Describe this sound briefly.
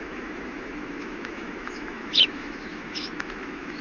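Short, high bird chirps and calls, a dozen or more, scattered irregularly over a steady background hiss.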